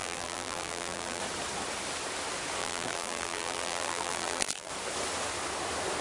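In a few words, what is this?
water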